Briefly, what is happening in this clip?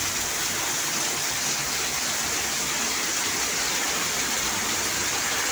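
Steady rain falling, an even hiss with no break.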